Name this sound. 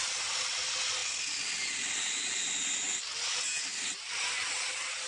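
angle grinder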